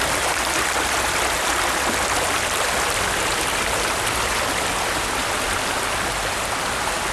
100台灣台北市中正區汀州路三段230巷23號 - 水聲潺潺 葉子颼颼 小鳥啾啾
水聲潺潺 葉子颼颼 小鳥啾啾